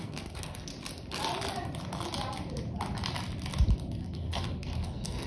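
Aluminium foil wrapper crinkling as it is pulled open by hand, in a run of irregular rustles.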